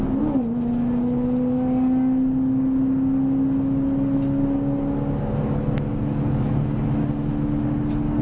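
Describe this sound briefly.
V8 Supercar's V8 engine at full throttle, heard from inside the cabin.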